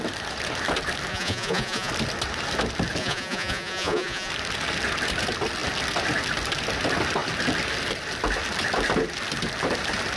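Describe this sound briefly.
Heavy rain with large hailstones falling, a steady rush of rain broken by a dense clatter of sharp separate hailstone impacts.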